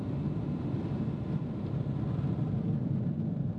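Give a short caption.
Steady low rumble of a Boeing 777-300ER's cabin in cruise: engine and airflow noise heard inside the passenger cabin.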